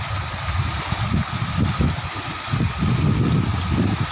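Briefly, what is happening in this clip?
Muddy flash-flood water rushing through an earth channel: a steady rushing hiss over an uneven low rumble.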